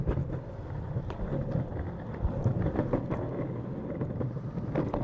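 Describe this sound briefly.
Longboard wheels rolling.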